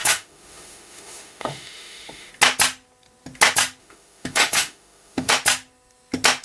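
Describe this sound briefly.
Pneumatic upholstery stapler firing staples through fabric into a wooden chair rail, about fourteen sharp shots.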